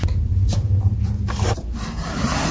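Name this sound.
cordless drill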